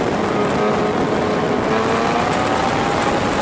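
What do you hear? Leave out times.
Wind rushing hard over the microphone of a Yamaha sport motorcycle ridden at about 160 km/h.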